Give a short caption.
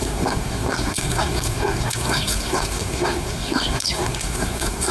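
Close-miked chewing and biting of puffball mushrooms (hed phor) from a curry, with irregular sharp crunching clicks and wet mouth sounds.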